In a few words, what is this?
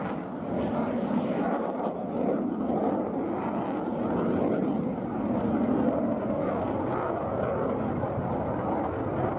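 jet engine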